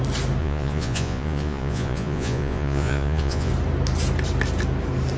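Hand spray bottle spritzing solution onto a tail light lens for tint film, a few quick sprays about three and a half seconds in, among small clicks and ticks of handling, over a steady low hum.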